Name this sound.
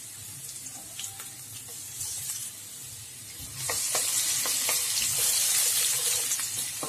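frying garlic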